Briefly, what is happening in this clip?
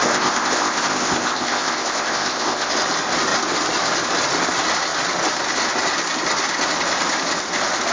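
Crimped wire mesh production machinery running steadily: a loud, dense mechanical clatter that does not let up.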